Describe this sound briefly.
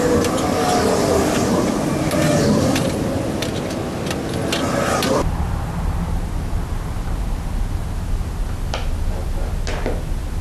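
Small metal clicks and taps of magnets and pliers being handled on a workbench as the magnets are lined up in a row.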